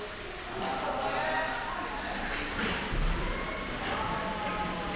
UKC Maribor, hospital, entrance area - strolling around
Univerzitetni klinični center Maribor, walking around in the hospital
(SD702 DPA4060)